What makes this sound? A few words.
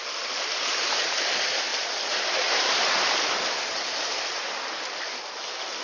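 waves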